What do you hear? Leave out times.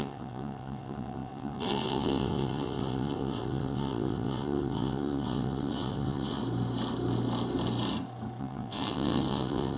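Rikon 8-inch wet sharpener's motor humming steadily while a chisel held in a jig grinds against the water-cooled stone with a gritty scraping, establishing a new bevel face.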